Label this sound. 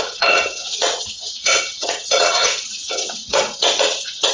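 spoon stirring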